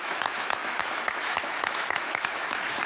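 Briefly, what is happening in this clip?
Audience applauding steadily.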